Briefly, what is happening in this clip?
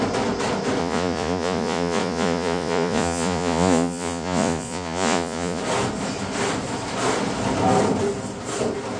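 RIDGID K-50 sectional drain-cleaning machine running, its motor humming steadily while the spinning cable rattles and scrapes inside the drain pipe as it works through a clogged toilet stack.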